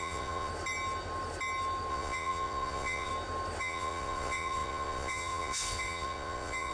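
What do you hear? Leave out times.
EMD GP30 diesel locomotive, with its 16-cylinder 567 engine running steadily.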